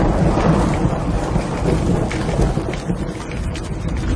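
Thunder rumbling, loudest at the start and slowly fading away.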